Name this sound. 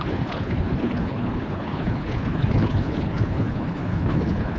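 wind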